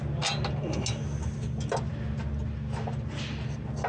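Sparse sharp metal clicks and taps, four of them, as a bolt is fed in and worked into the pull-starter mounting on a 340cc Honda engine. A steady low hum runs underneath.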